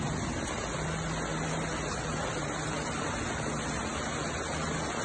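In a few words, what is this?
rain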